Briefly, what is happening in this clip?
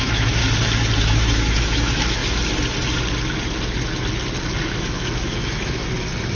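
Softened water rushing into a PVC sampling tank through a newly installed fill line, splashing and bubbling as the tank fills.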